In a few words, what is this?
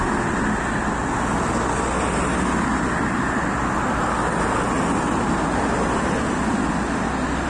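waterfall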